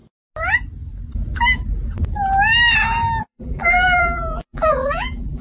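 A long-haired cat meowing loudly at the camera about six times, short meows at first, then two long drawn-out ones, then shorter dipping ones.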